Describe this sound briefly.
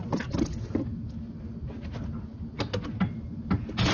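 Scattered metallic clinks and knocks of parts and tools being handled at a golf cart's front wheel hub, over a steady low hum.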